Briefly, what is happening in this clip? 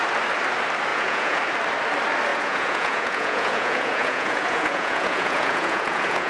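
A large audience applauding, dense clapping that holds steady throughout.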